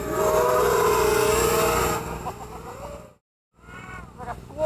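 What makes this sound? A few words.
racing drone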